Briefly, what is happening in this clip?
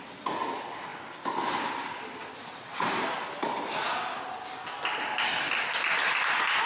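Tennis rally.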